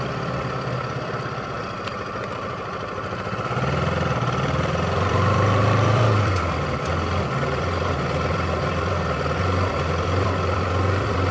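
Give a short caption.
Motorcycle engine running under way.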